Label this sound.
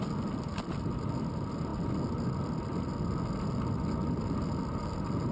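wind noise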